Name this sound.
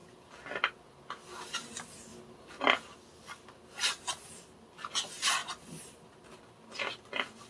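paper pages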